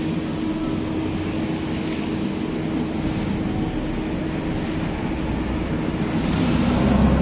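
Steady hiss and hum of a running machine, like a fan, with a lower rumble swelling near the end.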